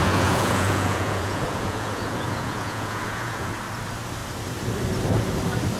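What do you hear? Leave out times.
F-16 fighter jet's engine noise overhead.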